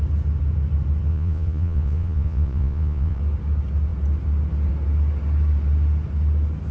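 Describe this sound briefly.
Low, steady rumble of a moving diesel commuter train heard from inside the carriage, turning uneven.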